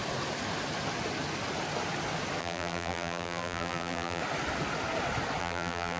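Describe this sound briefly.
River water flowing steadily over rocks.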